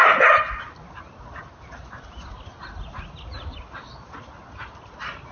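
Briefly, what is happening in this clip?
A dog barking.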